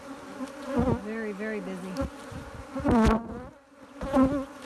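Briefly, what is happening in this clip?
Many honeybees buzzing around an open hive in a steady, wavering hum. Frequent short sharp knocks sound over it.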